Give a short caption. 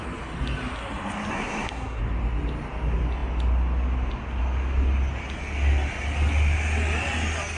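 City street ambience: car traffic running steadily along a busy avenue with a deep, continuous rumble, and passersby talking nearby.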